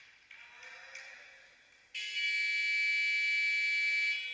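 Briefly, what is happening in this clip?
Volleyballs being struck, a few sharp hits echoing in a sports hall.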